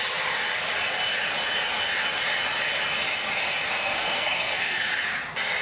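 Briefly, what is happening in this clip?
Dry Bar Double Shot Oval blow dryer brush running on hair: a steady rush of hot air with a thin high motor whine.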